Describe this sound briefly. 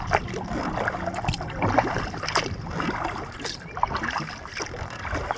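Water splashing and dripping at irregular moments as a kayak is paddled, with wind rumbling on the camera microphone on the kayak's deck.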